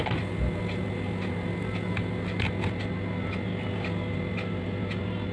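Plastic lid of a mini electric waffle maker clicking as it is opened, with a couple of lighter knocks about two and a half seconds in, over faint even ticking at about two a second.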